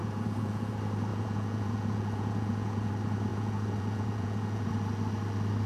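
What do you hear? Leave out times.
Diesel engine running steadily at constant speed, an even low drone.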